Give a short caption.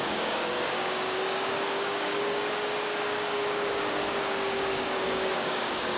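Twin-turbocharged 427 cubic-inch small-block Chevy running loud and hard on the dyno.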